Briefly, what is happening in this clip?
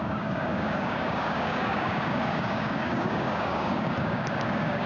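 Steady crowd noise from the stands of a football stadium during open play.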